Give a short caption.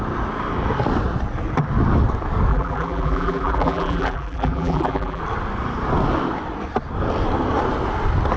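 Skateboard wheels rolling over a concrete bowl.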